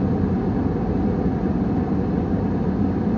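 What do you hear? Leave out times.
Steady, low rushing noise of a jet airliner in cruise, engines and airflow heard from inside the passenger cabin.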